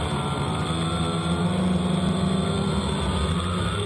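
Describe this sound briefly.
Quadcopter's electric motors and propellers buzzing loudly, heard from a camera mounted on the craft.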